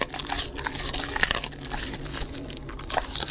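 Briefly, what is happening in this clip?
German Shepherd chewing and tearing at roasted meat on the bone, a continuous run of close, wet crunches and clicks from its jaws.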